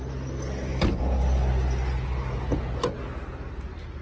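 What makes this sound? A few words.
road traffic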